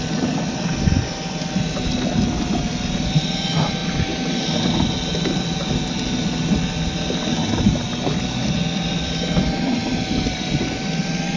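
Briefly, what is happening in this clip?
Electric deep-drop fishing reel winding in braided line with a fish on: a steady motor whine over a low, rough rumble of boat and wind noise.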